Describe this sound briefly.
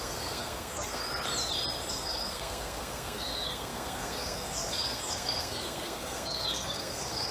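Small songbirds calling over and over: a dense run of short, high calls throughout, over a steady background hiss.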